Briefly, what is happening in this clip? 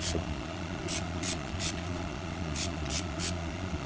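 Pump-spray bottle of Heidi Swann Color Shine dye, lightly misting.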